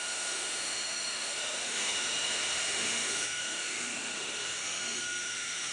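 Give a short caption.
Corded electric rotary polisher with a wool buffing pad running against a car's painted body panel, a steady motor whine that wavers slightly in pitch as the pad is worked over the paint.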